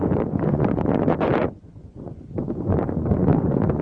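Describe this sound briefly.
Wind buffeting a handheld camera's microphone in gusts.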